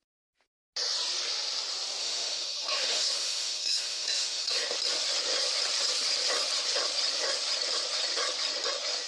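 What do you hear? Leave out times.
Tomato, onion and green-chilli masala sizzling in ghee in a steel pot, stirred with a metal spoon that clinks and scrapes against the pot.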